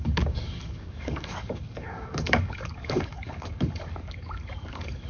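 Irregular small splashes and light knocks as a kayak and paddle are handled in the water during a rescue.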